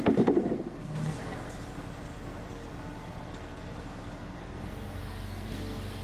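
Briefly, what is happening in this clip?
Heavy diesel engine running steadily.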